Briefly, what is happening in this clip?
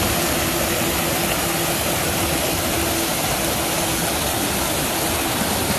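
Mountain creek rushing and splashing over rocks in a steady hiss, with a few low sustained tones underneath.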